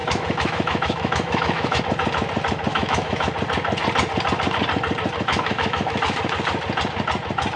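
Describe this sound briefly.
Kubota RD65 single-cylinder diesel engine on a walk-behind hand tractor running steadily with a fast, even chugging as the tractor is driven along.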